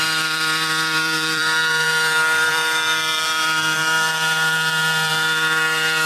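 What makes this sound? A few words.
CNC mill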